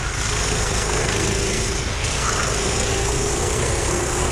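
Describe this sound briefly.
A Tony Kart's four-stroke engine at racing speed, its note climbing steadily along the straights and dropping off briefly several times as the throttle is lifted for corners. Heavy wind rumble sits on the onboard microphone throughout.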